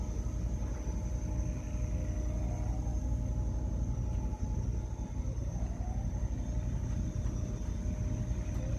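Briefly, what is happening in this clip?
Steady, loud drone of a purse seiner's engine and deck machinery, with a thin high whine held throughout and short squeals now and then.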